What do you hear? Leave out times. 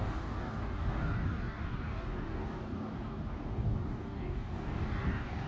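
Outdoor road traffic running steadily, with wind rumbling on the microphone.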